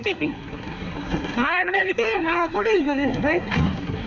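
People talking over a steady low engine hum, with one sharp knock just before the end.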